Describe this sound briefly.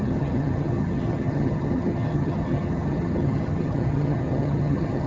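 Cabin noise of an Airbus A321 climbing out: a steady, unbroken drone of jet engines and airflow, with a few constant hum tones running through it.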